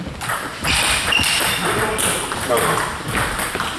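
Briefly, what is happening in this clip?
Table-tennis balls clicking on tables and bats from the games at the surrounding tables, scattered and irregular, echoing in a sports hall. A few short high-pitched squeaks and background voices are mixed in.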